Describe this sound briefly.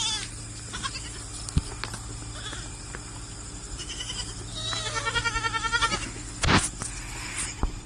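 Goats bleating: a string of separate wavering bleats.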